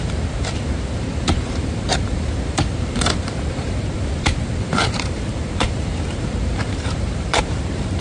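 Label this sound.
knocks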